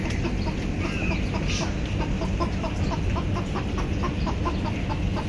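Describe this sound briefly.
Chickens clucking in runs of short, quick clucks, over a steady low hum.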